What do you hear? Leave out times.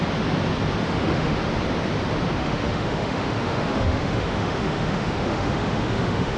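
Steady, even rush of falling water from a waterfall.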